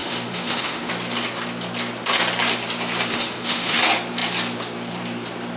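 Handling noise as small lathe-chuck parts are taken from their box and packaging: a run of rustles and light clatter, the loudest about two and three and a half seconds in, dying away near the end. A steady low hum runs underneath.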